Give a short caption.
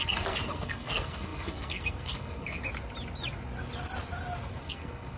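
Young chickens peeping and chirping with many short, high calls, with a few wing flaps and sharp knocks as they hop and flutter about.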